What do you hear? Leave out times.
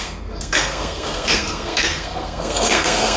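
Homemade robot vacuum cleaner, a canister vacuum mounted on a wheeled steel frame, rattling as it moves over a concrete floor: irregular knocks and clicks with short bursts of hiss.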